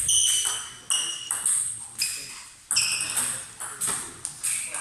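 Table tennis balls striking bats and tables during a rally: a quick, irregular series of sharp clicks, each with a short high ping.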